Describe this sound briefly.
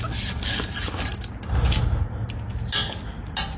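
Hand ratchet clicking in repeated bursts as it loosens the 7 mm hex guide-pin bolts of a BMW E60 front brake caliper.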